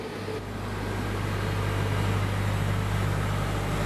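Gas-fired truck engine of a combined heat and power unit running steadily inside its enclosure: a low, even hum that grows louder over the first second or two.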